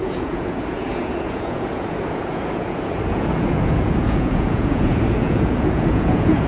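Long Island Rail Road M9 electric multiple-unit train rolling along the platform close by: a steady rumble of wheels and running gear that grows louder about three and a half seconds in.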